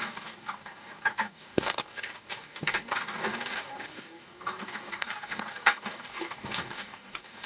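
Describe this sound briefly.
Irregular small clicks, taps and scrapes of hand work on a wall light fixture: the wires being pushed into the electrical box and the fixture's mounting screws being driven in.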